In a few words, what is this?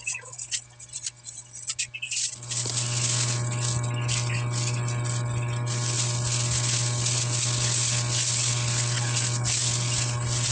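hum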